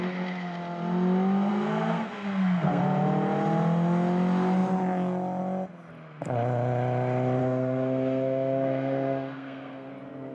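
Toyota Celica rally car's engine accelerating hard through the gears as it passes. The pitch climbs and drops at shifts about two and five and a half seconds in, with a sharp crack just after the second shift, and the note fades as the car pulls away near the end.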